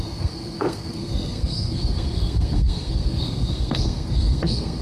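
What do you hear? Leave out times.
Insects droning in one steady high-pitched note.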